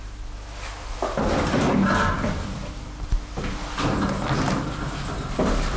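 Sliding doors of a 1983 KONE elevator car closing, with rumbling and a few knocks from the door mechanism in several spells starting about a second in.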